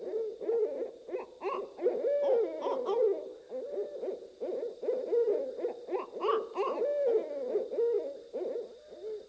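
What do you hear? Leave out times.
Owls hooting: many short hoots following one another quickly and overlapping.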